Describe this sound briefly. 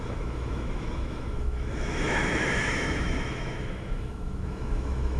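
A woman breathing slowly and deeply in and out while holding a yoga stretch, the breaths swelling and fading.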